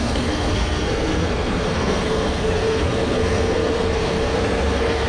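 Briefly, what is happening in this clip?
Sherp amphibious ATV's diesel engine running steadily under load, a deep continuous drone.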